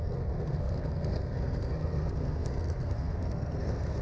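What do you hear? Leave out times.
Wind buffeting a GoPro's microphone on a bicycle at road-race speed: a steady low rumble, with a few sharp clicks scattered through it.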